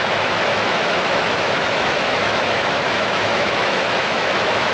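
The Methow River running over a shallow, rocky riffle: a steady rushing of water.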